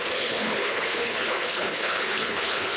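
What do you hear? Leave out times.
Electric angle grinder with a sanding disc running and grinding into a Thnong wood machete handle, shaping it. A continuous rasping grind.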